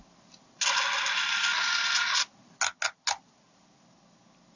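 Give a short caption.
Small handling sounds of cosmetic bottles and packaging.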